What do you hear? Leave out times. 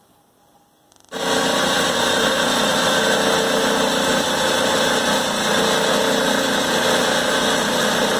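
A couple of faint clicks.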